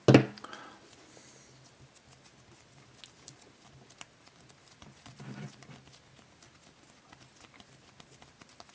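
A few sharp thumps as a hand presses a ball of Play-Doh flat against a tabletop, then quieter handling: faint small clicks and soft rubbing as fingers pinch and shape the dough.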